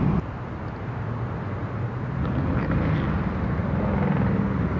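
Steady low outdoor rumble, such as wind on the microphone or distant traffic, dropping suddenly about half a second in and building back up.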